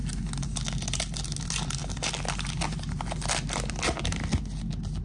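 A foil trading-card pack wrapper being torn open and crinkled by hand: a dense run of crackles and rips, loudest a little past three and a half seconds in.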